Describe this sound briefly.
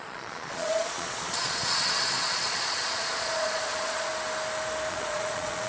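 Railway locomotive noise.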